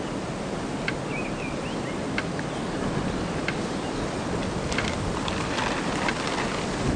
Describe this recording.
Wind in green houses and birds, Zoom H6